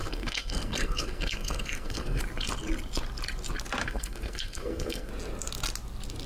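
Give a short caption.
Close-miked eating of spicy crayfish tails: many sharp clicks and crackles from the shells being cracked and peeled by hand, mixed with biting and wet chewing of the meat.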